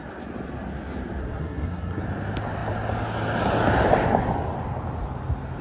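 Street traffic with a vehicle driving past close by, swelling to its loudest about three and a half seconds in and then fading, over wind rumbling on the microphone.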